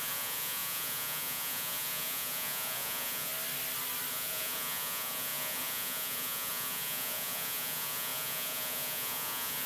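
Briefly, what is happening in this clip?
CNC stone work centre milling a solid stone block under water spray: the spindle and cutter run at a steady pitch, with a constant hiss of cutting and coolant water.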